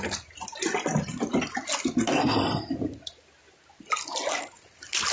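Water sloshing, splashing and dripping as a plastic gold pan is worked in shallow creek water, broken by a brief dead silence a little past the middle.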